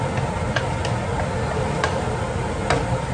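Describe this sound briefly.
A cooking utensil knocking and scraping against a pan while minced mushrooms are stirred in oil: scattered sharp clicks at irregular intervals over a steady low hum.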